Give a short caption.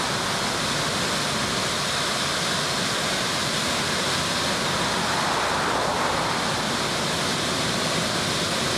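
Aquarama Stargate S111 rollover car wash running over a car, a loud, steady rushing noise that swells gently now and then as the gantry travels along the car.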